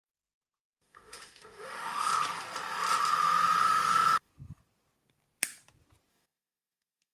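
Saw carriage rolling along metal ball-bearing drawer slides for about three seconds, a whirring rattle that grows louder and then stops. A dull knock follows, then a single sharp click.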